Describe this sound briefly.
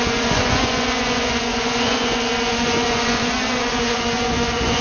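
Walkera Tali H500 hexacopter's electric motors and propellers humming steadily, recorded on board the aircraft.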